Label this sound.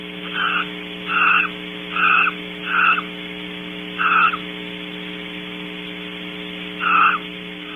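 frog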